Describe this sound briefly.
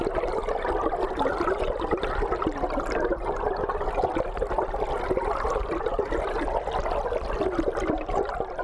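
Underwater sound of the Skora river picked up by a hydrophone.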